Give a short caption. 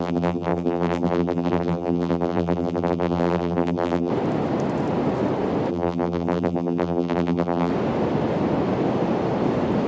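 Steady rushing noise of wind and ocean surf on an open beach, unchanging throughout.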